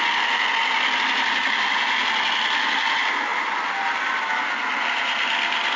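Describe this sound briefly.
Model train locomotive running along the track, its small electric motor and gears whining steadily.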